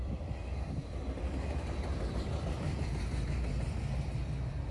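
Freight train rolling past, its wheels running steadily on the rails with a continuous low rumble.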